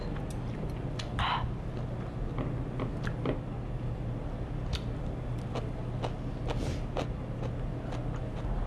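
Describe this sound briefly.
Thin-sliced pork belly and kimchi sizzling on a cast-iron lid grill, with chopsticks and tableware clicking and chewing sounds.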